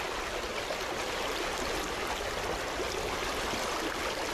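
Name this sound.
river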